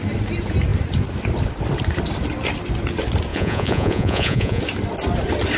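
Wind buffeting a phone microphone as a low, irregular rumble, with indistinct voices in the background.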